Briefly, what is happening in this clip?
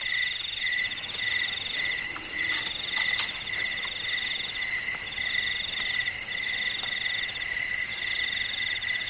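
Night chorus of crickets and other insects: several steady, fast-pulsing trills at different pitches sounding together.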